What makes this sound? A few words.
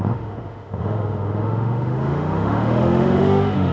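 motorcycle engine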